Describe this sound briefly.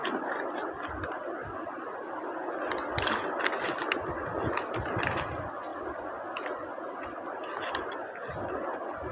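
Paper and sticky tape crinkling and rustling as a homemade taped paper blind bag is handled, snipped open with scissors and its smaller paper packets pulled out, with many short sharp crackles over a steady background noise.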